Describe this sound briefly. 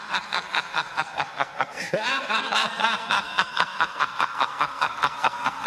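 Long run of cackling laughter.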